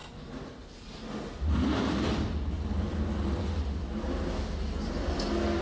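Can-Am race car's V8 engine cranking on the starter, then catching about one and a half seconds in with one sharp rev before settling into a loud, steady idle with a deep rumble.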